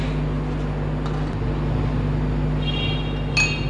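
A spoon clinking on a glass mixing bowl near the end, the glass ringing briefly after the strike, over a steady low hum.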